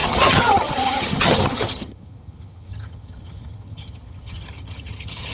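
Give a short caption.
Mountain bikes riding past on a dirt trail strewn with dry leaves.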